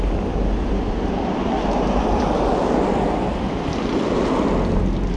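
Car tyres hissing on a rain-soaked road as a car passes, the noise swelling in the middle and easing off near the end, over steady rain and wind rumbling on the microphone.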